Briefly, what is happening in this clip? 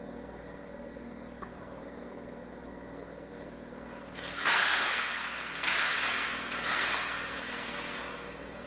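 Angle bar roll-bending machine running with a steady mechanical hum.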